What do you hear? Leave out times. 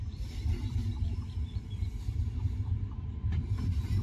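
An electric locomotive hauling a passenger express approaches along the track.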